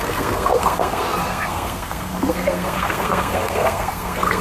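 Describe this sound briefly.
Sea water washing and trickling among breakwater rocks, with small clicks and rustles of a needlefish being handled and unhooked from a metal jig.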